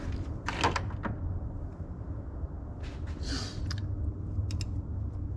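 Light clicks and a short scrape of a spark plug socket and extension being handled while new plugs are threaded in by hand, over a steady low hum.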